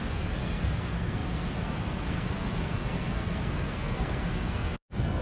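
Steady hiss and low rumble of factory machinery and air noise, with no separate events, cutting out completely for a split second about five seconds in.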